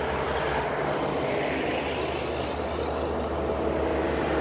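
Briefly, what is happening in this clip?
Heavy diesel trucks in a convoy passing one after another, the engine and tyre noise swelling and fading with each pass.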